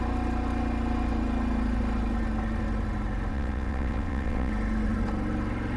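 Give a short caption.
Can-Am Outlander 570 ATV's V-twin engine running steadily while riding, its note dipping and rising again several times as the throttle eases off and opens.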